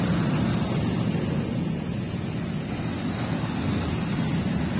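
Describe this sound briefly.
Freight train of open-top wagons rolling past at close range: a loud, steady rumble of wheels on rails.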